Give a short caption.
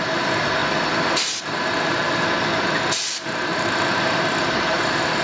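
Milling machine running.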